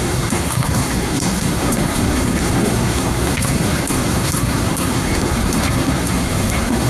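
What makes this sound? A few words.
cat drinking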